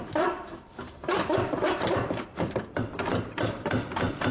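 Stainless steel exhaust pipe being worked into its joint by hand under a car: a rapid, irregular run of metal knocks and clanks with scraping between them.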